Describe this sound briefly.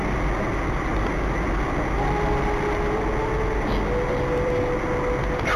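Steady road, wind and engine noise of a car driving at speed, heard from inside the car through a dashcam.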